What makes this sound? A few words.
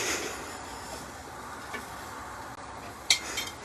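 grill tongs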